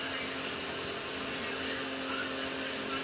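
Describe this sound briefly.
Portable mist air cooler's small fan running at its boosted speed: a steady hum with a high-pitched whine pulsing rapidly and evenly over it.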